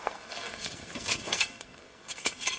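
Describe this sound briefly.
Wood campfire crackling, with sharp, irregular pops and snaps.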